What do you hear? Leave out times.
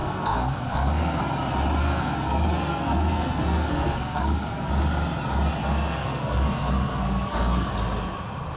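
Diesel engine of a tandem-axle water truck running as it drives along a gravel road, with water spraying from its front spray bar onto the road.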